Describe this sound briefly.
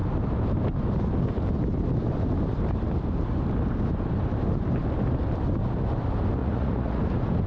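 Steady road noise of a car driving: a low rumble with wind noise on the microphone, even throughout and with no distinct events.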